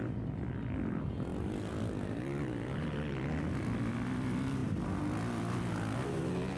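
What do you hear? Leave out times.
Motocross bike engines running hard, their pitch rising and falling with throttle and gear changes.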